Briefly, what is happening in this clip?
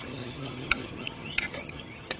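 Metal spoon and fork clinking against a plate while eating: a string of short sharp clinks at irregular intervals.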